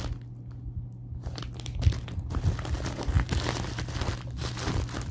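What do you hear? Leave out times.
Plastic packaging crinkling as it is handled: a grey plastic mailer bag and bubble wrap rustling and crackling.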